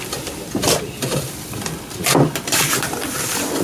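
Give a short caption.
Soft, thick cloud cream slime being squeezed, pressed and stretched by hand.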